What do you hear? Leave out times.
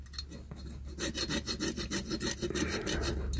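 Thin steel needle file worked back and forth against a diecast metal toy body, prying at a fitted back piece.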